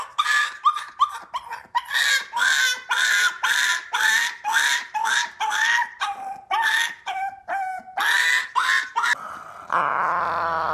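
A puppy yipping over and over, short high barks about two a second. Near the end a different, long drawn-out call takes over, with a low hum beneath it.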